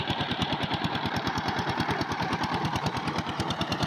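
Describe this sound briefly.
Two-wheel power tiller's single-cylinder diesel engine running steadily under load with a fast, even chugging as the tiller works through wet paddy mud.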